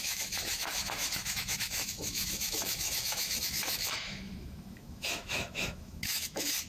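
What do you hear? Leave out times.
Hand wire brush scrubbing rust and grime off a VW Caddy Mk1's front brake caliper carrier, in quick irregular scraping strokes.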